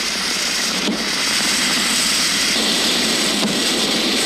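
Ground fireworks being test-fired, burning with a steady rushing hiss, with a sharp crack about a second in.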